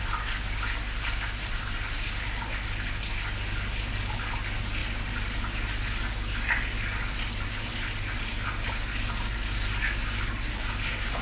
Lachania, Rhodos, Griechenland - Lahania, Rhodos, at night
Soundscape of Lahania village at 04:30 in the morning. Still dark, no sign of the dawn. Calm, no wind. Every now and then distant dogs, then all at once a distant aeroplane, cocks start crowing, a Scops Owl and some dogs join in. After a while all calms down again. Binaural recording. Artificial head microphone set up on the terasse. Microphone facing south east. Recorded with a Sound Devices 702 field recorder and a modified Crown - SASS setup incorporating two Sennheiser mkh 20 microphones.